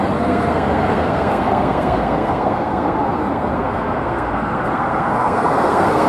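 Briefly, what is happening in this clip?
Airbus A330-300 airliner's twin Rolls-Royce Trent 700 engines at takeoff power as the jet climbs out overhead.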